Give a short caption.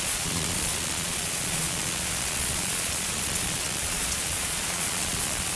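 Heavy thunderstorm rain falling steadily, with low rumbles of thunder underneath.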